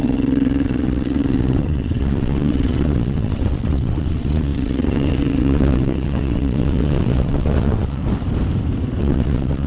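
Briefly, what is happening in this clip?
Trail motorcycle engines running on a grassy off-road track, the pitch rising and falling with the throttle over a dense rumble.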